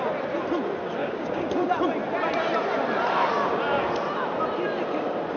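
Boxing crowd, many voices shouting and chattering at once, a little louder from about one and a half seconds in.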